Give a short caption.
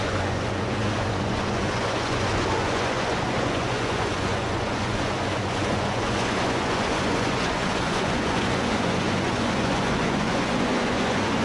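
Outboard boat engines running with a low drone that shifts in pitch as the boats pass, over the rush of their wake and surf, with wind on the microphone.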